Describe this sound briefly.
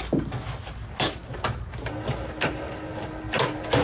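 Plastic interior trim panel of a Chevy SUV's liftgate being worked loose by hand: an irregular string of sharp snaps and clicks as its retaining clips pop and the plastic knocks.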